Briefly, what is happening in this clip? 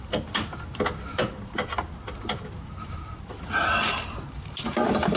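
Scattered light clicks and taps from hands and small metal parts being worked by hand in a car's engine compartment, as the clutch master cylinder and its line fittings are fitted.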